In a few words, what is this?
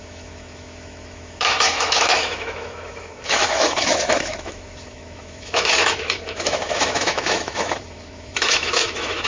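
filter media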